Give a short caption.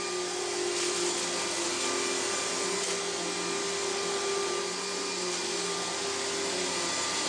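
Riccar 100 bagged upright vacuum cleaner running over carpet: a steady motor hum with a higher whine on top, under a rush of air that swells and eases now and then.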